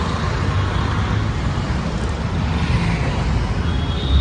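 Road traffic: a steady low rumble of passing vehicles, with a louder low engine drone coming in near the end.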